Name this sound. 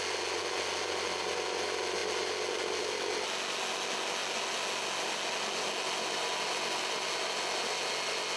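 jigsaw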